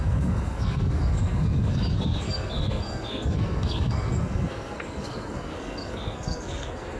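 Small birds chirping in many short, repeated high notes, over a loud low rumble that eases off about four and a half seconds in.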